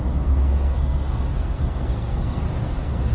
Kinzie St., Chicago IL - distant trains and traffic
IL, USA, 21 August 2009, 17:20